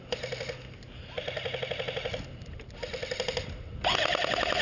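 Airsoft electric rifles firing full-auto bursts, a rapid rattle of about fifteen shots a second with a motor buzz under it. Three shorter, fainter bursts are followed about four seconds in by a long, much louder burst close by.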